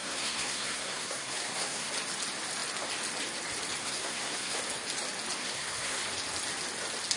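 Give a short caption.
Steady rain falling: an even hiss of drops that does not let up, with scattered sharper drop ticks.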